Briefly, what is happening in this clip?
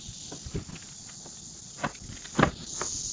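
Gloved hands rustling, tapping and pressing pieces of chopped strand fiberglass mat onto a pickup's steel bed floor, a few sharp rustles standing out.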